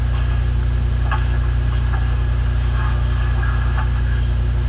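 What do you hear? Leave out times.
Steady low electrical hum picked up by a laptop microphone.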